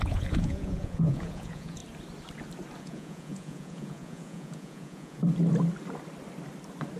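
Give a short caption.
A kayak being paddled on calm water: paddle strokes splashing and dripping, with several dull thumps against the hull.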